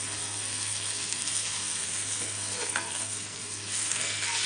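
Eggplant rounds stuffed with an egg mixture sizzling steadily in hot oil in a frying pan as they are turned over with a silicone spatula, with a small tap of the spatula about three seconds in.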